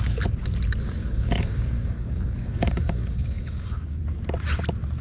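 Insects buzzing in one steady, high-pitched tone, over a low rumble and scattered light clicks.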